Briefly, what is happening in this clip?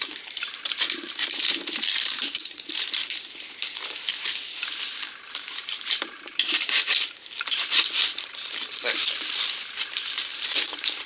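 Box cutter slicing through clear packing tape and cardboard flaps, with the crackle and crinkle of the tape and cardboard being pulled and handled. The crackling is irregular, in uneven swells.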